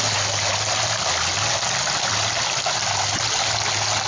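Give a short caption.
Steady rush of flowing water, an even hiss without a break.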